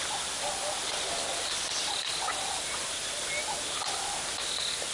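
African wild dogs feeding on a kill: a few faint short squeaks and scattered sharp clicks, the loudest click about four seconds in.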